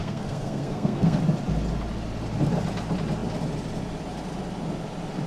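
Cab interior of a Western Star semi truck at highway speed on wet, slushy pavement: steady engine drone with road and wind noise, and a deeper hum coming in about one and a half seconds in.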